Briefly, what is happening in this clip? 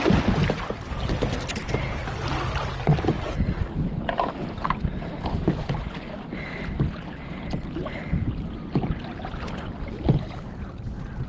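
Water splashing and lapping around a plastic sit-on fishing kayak, with irregular paddle splashes and small knocks against the hull.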